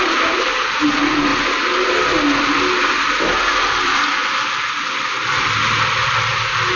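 Chicken and mixed vegetables sizzling in a frying pan over a gas flame while being stirred, a steady frying hiss.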